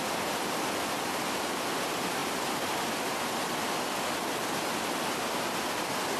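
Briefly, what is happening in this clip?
Loud, steady rush of whitewater rapids, heavy water pouring over and between boulders, unchanging throughout.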